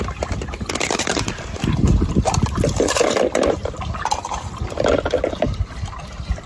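Water splashing and trickling in several short bursts as toy cars are moved through and lifted out of a pool of water.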